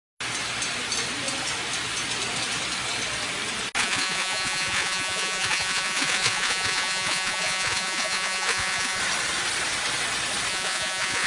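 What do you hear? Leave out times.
Fully mechanical high-speed push-pull cap assembly machine running: a steady, dense clatter and hiss of caps feeding and being assembled, over a low steady hum.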